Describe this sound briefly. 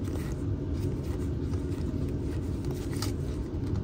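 Baseball trading cards handled and flipped through by hand: faint, scattered slides and flicks of card stock over a steady low background hum.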